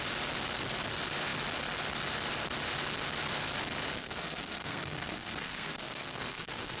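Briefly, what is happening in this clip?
Motorcycle cruising at a steady speed: a constant rush of wind over the microphone with the engine's even hum underneath.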